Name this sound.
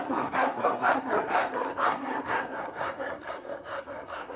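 handsaw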